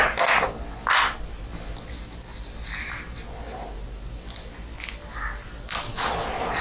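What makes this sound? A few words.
paper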